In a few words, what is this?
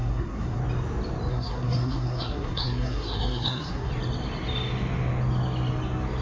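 shorebird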